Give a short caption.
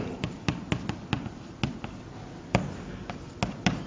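Chalk writing on a chalkboard.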